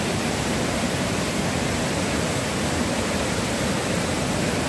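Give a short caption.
Whitewater stream rushing over rock ledges and a small waterfall: a steady rush of water.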